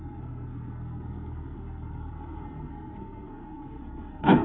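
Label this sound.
car collision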